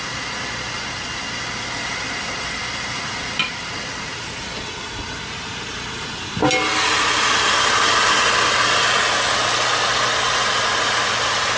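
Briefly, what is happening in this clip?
Chuck roast searing in the pot of a Cuisinart 3-in-1 multicooker on its brown/sauté setting.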